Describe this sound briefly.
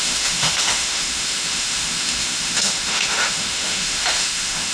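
Chopped bitter melon (karila) frying in hot oil in a pan, a steady sizzle. It is done and being scooped out, so there are several sharp metal clinks of the strainer spoon against the pan and steel bowl.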